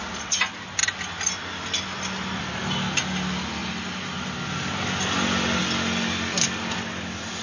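Light, irregular metallic clicks and clinks as clutch pressure-plate bolts are threaded in by hand against the flywheel, over a steady low hum.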